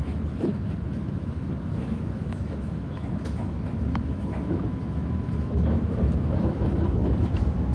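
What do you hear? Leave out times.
Cabin noise of an Alstom Citadis X05 light rail tram under way, heard from inside: a steady low rumble of wheels on rail with a few sharp knocks.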